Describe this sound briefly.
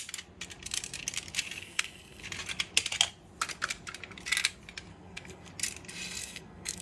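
Diecast metal model cars being handled: small opening doors and metal and plastic parts clicking and rattling in quick clusters.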